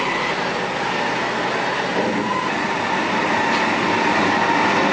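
Ship's deck crane running as it hoists a heavy engine, a steady mechanical noise with a faint high whine.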